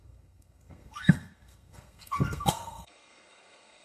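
An animal calling: one short, loud call about a second in, then a quick run of several calls, ending abruptly.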